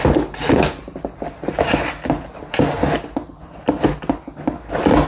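Laces of a tennis shoe being pulled loose through the eyelets by hand, rustling and rubbing as the shoe is handled. Irregular soft knocks come through it, with a louder one about five seconds in.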